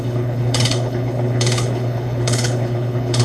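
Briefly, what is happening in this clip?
Ammco 7-inch metal shaper running through a roughing cut.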